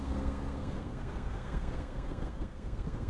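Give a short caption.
BMW R 1250 GS boxer-twin engine running at highway speed, around 100 km/h, under steady wind rush. The engine note swells and climbs briefly several times as the throttle opens.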